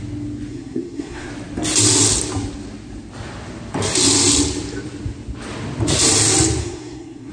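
Bathroom sink faucet turned on in three short spurts, about two seconds apart, with water gushing into a ceramic basin for about half a second each time.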